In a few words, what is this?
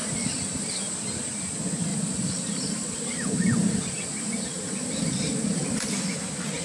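golf club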